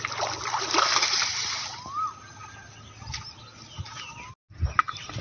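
Water splashing and sloshing as a black cloth bag is dunked and swished in shallow muddy water, lasting about two seconds, then quieter with only small sounds.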